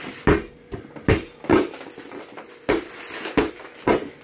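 Rubber playground ball bouncing on a wooden floor: six sharp thumps at uneven intervals.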